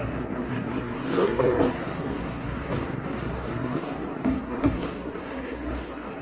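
Cloth wiping a whiteboard clean: faint rubbing in a few short strokes.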